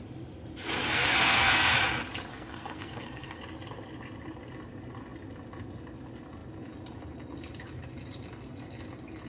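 Hot water poured from a kettle onto fried rice and quinoa in an electric rice cooker's pot. A loud hiss comes about half a second in and lasts about a second and a half, then a quieter pour goes on.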